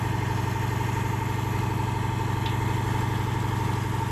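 Sand-suction dredge's engine running steadily: a constant low drone with a steady higher tone on top.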